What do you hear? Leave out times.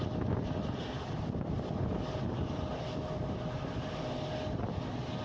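Passenger train running at speed, heard from on board: a steady rush of wind and wheels on the rails, with the drone of the leading EMD WDP-4D diesel locomotive.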